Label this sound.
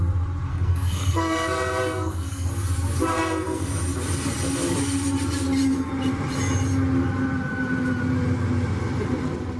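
freight train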